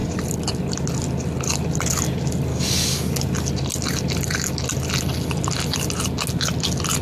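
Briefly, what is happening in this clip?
A person biting and chewing crunchy food close to the microphone.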